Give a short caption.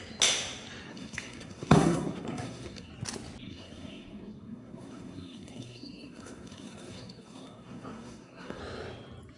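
Close-miked eating sounds of a man eating pork and rice with his hand: chewing and wet mouth clicks.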